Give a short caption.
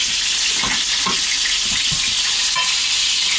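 Breaded cachopo frying in hot oil in a stainless steel pan: a steady sizzle.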